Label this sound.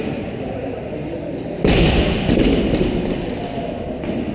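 barbell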